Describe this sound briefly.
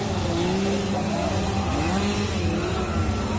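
Chainsaw engine running loud and steady close by, its pitch swelling and dropping as it is revved.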